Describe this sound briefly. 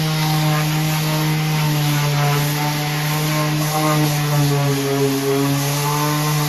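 Electric hand sander running against a wooden speaker cabinet, smoothing down patches of filler.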